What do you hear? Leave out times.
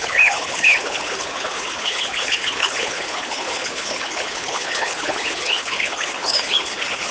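Outdoor ambience: a steady, even hiss with groups of short high chirps several times.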